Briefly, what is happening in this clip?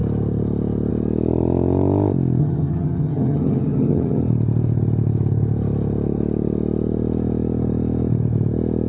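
125 cc pit bike's single-cylinder engine under way, heard from on the bike.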